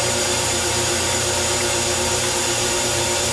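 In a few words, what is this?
electrical hum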